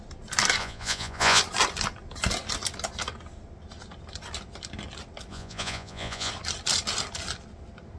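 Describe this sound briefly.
Knife cutting up a pumpkin roll: a run of irregular light clicks and scrapes.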